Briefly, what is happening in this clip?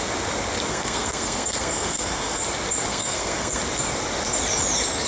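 Steady rain falling into a puddle and on the ground around it, an even hiss throughout.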